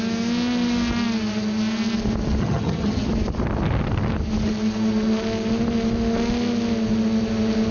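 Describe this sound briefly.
Quadcopter drone's motors and propellers buzzing at a steady pitch that wavers slightly with throttle, with wind on the microphone.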